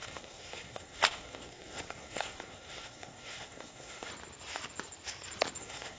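Footsteps crunching through dry sugarcane leaf litter and grass, with irregular crackles and rustles of leaves brushed aside. One sharper crackle comes about a second in.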